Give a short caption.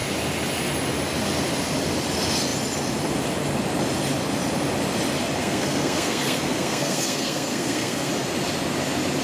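Loaded coal hopper cars of a freight train rolling past on a curve: a steady rumble of steel wheels on rail.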